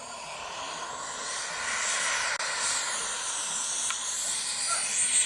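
Radio-controlled model jet on its landing approach: a steady rushing whine that grows louder as it comes in, with a high whistle sliding slowly down in pitch near the end.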